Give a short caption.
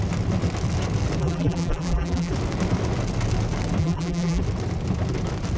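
Heavy rain falling steadily on a car's roof and windscreen, heard from inside the moving car. Under it the car's engine and its tyres on the flooded road keep up a steady low rumble.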